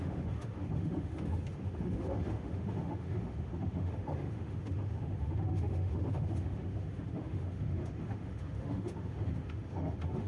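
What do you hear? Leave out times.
Truck driving over a rough, broken mountain road: a steady engine and road rumble with constant rattling and knocking from the vehicle.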